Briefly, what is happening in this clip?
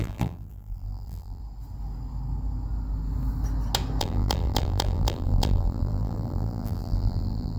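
AC Infinity Airtitan ventilator fan running with a steady low rumble of moving air and a faint high whine.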